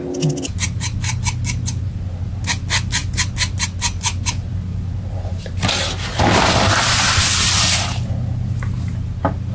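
Hand-held Caran d'Ache pencil sharpener shaving a pastel pencil, its blade cutting in two runs of quick clicks, about five a second. Then a loud rushing noise for about two seconds, and a light tap near the end.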